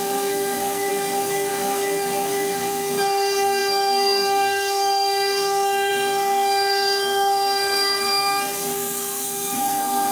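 Mechatron HFO-M8022-24 water-cooled 2.2 kW spindle on a homemade CNC mill running at about 24,000 rpm, a steady high whine, while its 8 mm end mill cuts a pocket in aluminium under feed.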